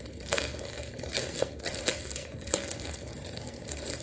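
Plastic packaging crinkling faintly as it is handled, with scattered small crackles.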